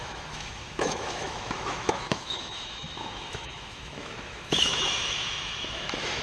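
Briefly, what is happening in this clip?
Tennis ball struck by racquets and bouncing on an indoor hard court during a rally.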